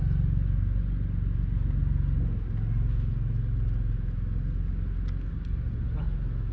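An engine running at a steady low hum, with a few faint short high sounds about five seconds in.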